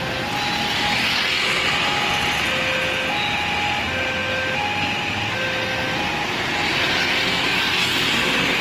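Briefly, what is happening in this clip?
Railway level-crossing warning alarm sounding a repeating two-tone signal, alternating low and high notes, while a train passes the crossing. Road traffic runs steadily underneath.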